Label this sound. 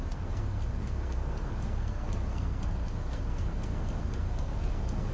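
clock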